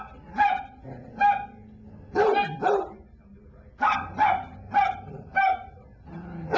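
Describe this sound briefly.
Dog barking in play, many short sharp barks often coming in quick runs of two to four.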